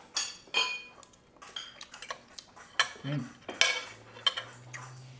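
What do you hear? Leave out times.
Steak knife and fork clinking and scraping against a ceramic plate while cutting a bone-in ribeye steak, a string of sharp clinks that ring briefly.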